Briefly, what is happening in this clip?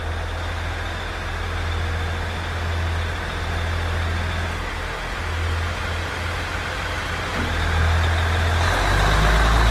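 A train standing at the platform with its equipment humming steadily.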